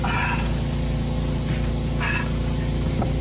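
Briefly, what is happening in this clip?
Steady engine hum of a Champion 4000 dual-fuel generator running on propane.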